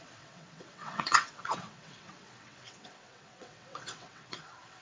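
Chewing gum close to the microphone: faint, wet mouth clicks and pops, with a cluster of louder snaps a little over a second in and a few more around four seconds.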